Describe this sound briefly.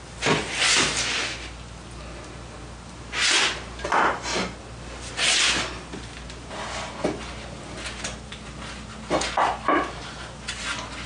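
Thin wooden frame strips handled and set in place on a board: scattered wooden knocks and short scraping slides.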